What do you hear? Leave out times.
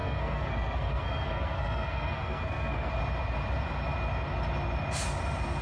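Norfolk Southern diesel locomotives working a freight train past at low speed: a steady engine drone with a deep rumble and several held tones.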